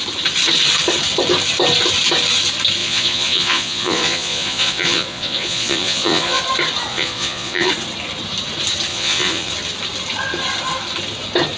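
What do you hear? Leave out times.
Onion and garlic sizzling in oil in a stainless steel wok, with irregular knocks and scrapes of a wooden spatula stirring against the pan.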